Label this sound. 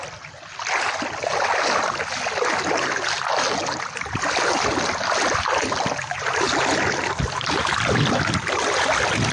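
water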